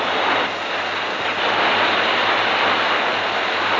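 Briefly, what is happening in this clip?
Steady hiss with a low mains-type hum from an old 1930s film soundtrack; no distinct sound events stand out.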